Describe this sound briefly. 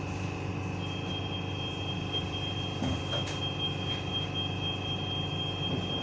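Copenhagen Metro train standing at an underground platform: a steady hum from the carriage's on-board equipment.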